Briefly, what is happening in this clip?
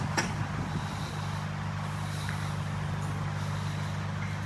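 Steady low hum.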